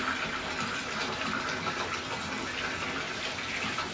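Water running from a bathtub faucet into a filling tub: a steady, even rush.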